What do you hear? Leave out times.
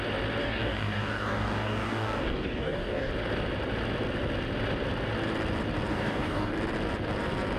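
Prewar Velocette KTT racing motorcycle's single-cylinder overhead-cam engine running hard, heard from a camera mounted on the bike, with wind rush. The engine note rises and drops in steps several times as the rider works through the gears.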